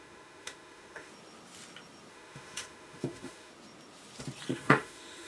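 Scattered light clicks and knocks of a carbon-fibre drone frame and its small FPV camera being handled, the loudest knock about four and a half seconds in.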